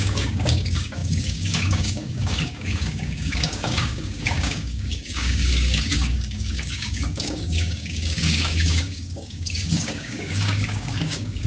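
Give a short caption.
Tap water running and splashing into a stainless steel kitchen sink while the basin is scrubbed with soapy water and hands are washed and rinsed.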